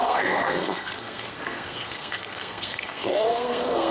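Domestic cat yowling in long, drawn-out moans. One call trails off about a second in, then after a quiet stretch a new yowl rises and grows louder near the end.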